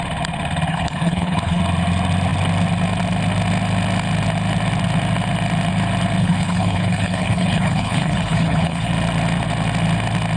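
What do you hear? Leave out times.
KTM 350 EXC-F's single-cylinder four-stroke engine running steadily as the bike is ridden.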